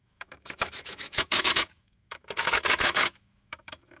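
Cordless power driver spinning a socket to run in the bolts of a spare tire relocation bracket on a Jeep tailgate. It goes in two spells of short trigger pulls, each about a second long.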